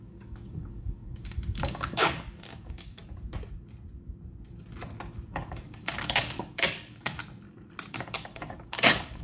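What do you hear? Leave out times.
Brown packing tape pulled off its roll in repeated short, sharp rips as it is wound around a body wash bottle's cap to keep it from leaking, with soft handling of the plastic bottle between rips.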